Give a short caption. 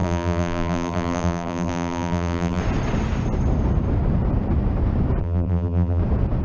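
A car's engine at full throttle on a racetrack.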